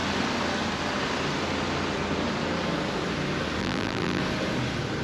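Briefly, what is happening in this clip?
Steady rushing outdoor noise with a low hum underneath and no distinct events.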